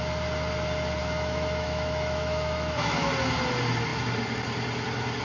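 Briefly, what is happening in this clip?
Wood lathe running with a steady whine and hum.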